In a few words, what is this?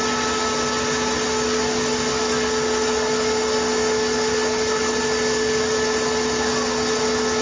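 steam locomotive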